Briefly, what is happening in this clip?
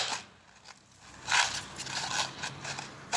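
Hand scooping and pressing loose potting soil in a cut-open container: irregular crackling, scraping and crinkling strokes of soil and container.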